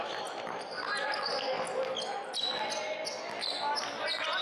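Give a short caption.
Basketball game play on a hardwood court: the ball bouncing and other short knocks, mixed with indistinct voices of players and spectators, echoing in a large hall.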